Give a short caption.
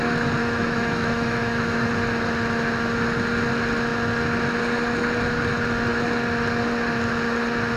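Dynam Hawk Sky RC plane's electric motor and propeller running in flight, a steady whine over wind rush.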